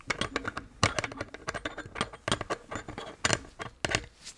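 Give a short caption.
Close-miked ASMR trigger sounds: hands and tools scratching, scraping and tapping right at the microphone, an unbroken run of irregular clicks and scratchy strokes.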